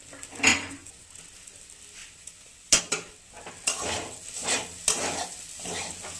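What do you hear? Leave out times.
Metal spatula stirring and scraping semolina with vegetables around a kadai in irregular strokes, over a faint sizzle as the semolina cooks with a little added water.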